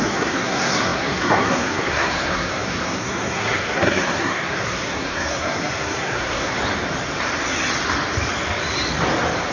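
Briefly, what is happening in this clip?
Several electric RC touring cars with 13.5-turn brushless motors racing, their high whines rising and falling as they speed up and slow down through the corners. A few sharp knocks are heard along the way.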